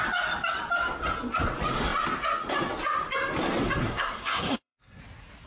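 Loud, repeated laughter, a person snickering and cackling, that cuts off suddenly a little before the end, leaving a much quieter background.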